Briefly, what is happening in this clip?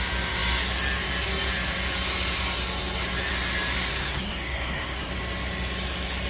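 Handheld power tool grinding at the steel anchor bolts on a concrete signal footing.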